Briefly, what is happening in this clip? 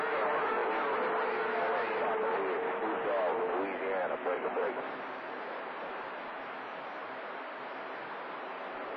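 CB radio receiving skip on channel 28.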